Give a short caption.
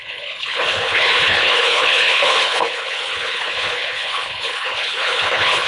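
Wooden spatula stirring and scraping rice and chana dal as they fry in oil in an aluminium pressure cooker, with a steady sizzle and a few knocks of the spatula against the pot.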